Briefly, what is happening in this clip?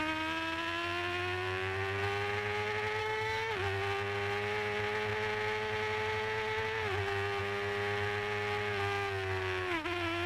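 Honda race motorcycle's engine heard from on board at racing speed.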